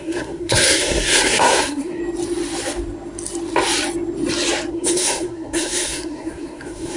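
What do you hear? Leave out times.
Spatula stirring and scraping roasted sesame seeds and hot caramelized sugar around a plastic bowl.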